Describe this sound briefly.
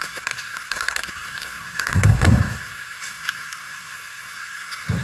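Light, irregular clicks and clinks of hand tools and loose metal bolts as a car's floor shifter is unbolted.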